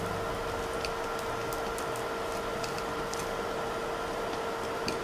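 Kulcha cooking on a hot tawa over a gas flame: a steady hiss with faint, scattered crackles and a steady hum underneath.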